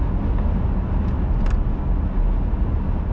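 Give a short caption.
Steady low rumble of road and engine noise from a moving car, heard from inside the cabin.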